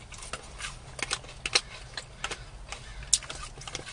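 Close-miked chewing of salad: a string of short, sharp crunches and mouth clicks, with the fork clinking in the salad bowl near the end, over a low steady hum.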